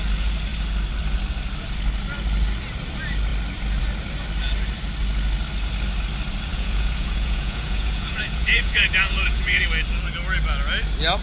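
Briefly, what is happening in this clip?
Race boat's engine running at low cruising speed, a steady deep rumble, with wind buffeting the camera microphone.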